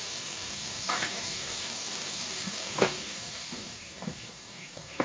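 Marinated quail sizzling on the hot grill of a Weber Q barbecue, a steady hiss broken by a few sharp metal clicks and knocks. The sizzle grows quieter about three and a half seconds in, as the lid comes down over the grill.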